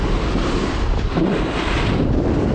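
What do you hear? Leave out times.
Wind buffeting the microphone of a camera moving fast down a ski slope, a steady rushing rumble.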